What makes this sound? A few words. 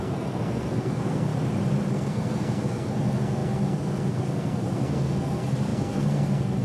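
motorcade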